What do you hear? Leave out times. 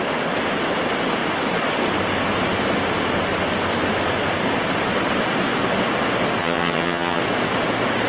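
Steady rush of the Firehole River's fast, choppy water, with hot-spring runoff pouring down the bank into it.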